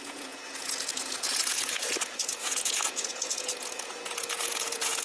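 Light crinkling and small scattered clicks of plastic nail tips and their packaging being handled.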